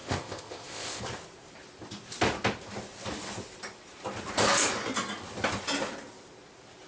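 Spice jars and packets clinking, knocking and rustling as they are rummaged through in a pull-out wire basket drawer, with a sharp knock about two and a half seconds in and the loudest rattle a little past four and a half seconds.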